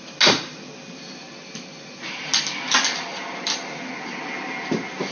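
A Doberman moving about after a laser dot: a scatter of sharp knocks and light metallic jingles, likely its collar tags and paws. The loudest knock comes about half a second in, a cluster of jingles follows in the middle, and two softer knocks come near the end.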